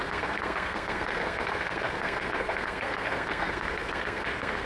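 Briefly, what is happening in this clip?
Audience applauding.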